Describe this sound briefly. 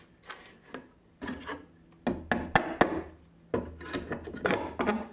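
Hammer blows on a tool driven between the slats of an old, weathered log-framed wooden swing to pry it apart. The knocks come irregularly with short pauses.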